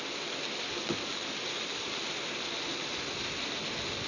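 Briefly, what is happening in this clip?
Food frying in a wok over a wood fire.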